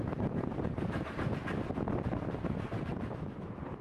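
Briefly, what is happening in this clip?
Steam-hauled passenger train running, heard from an open coach window: a loud, steady rush with fast wheel-on-rail clatter.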